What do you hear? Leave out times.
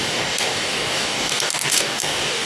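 A steady outdoor hiss with sharp snaps and clicks now and then, some coming in quick runs of three or four.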